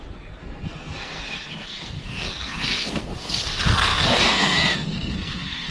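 Arrma Mojave RC truck's brushless electric motor whining, rising and falling in pitch as the truck speeds up and slows down, loudest about three and a half seconds in.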